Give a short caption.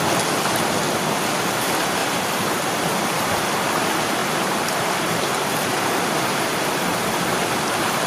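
Steady rush of a shallow river flowing past boulders.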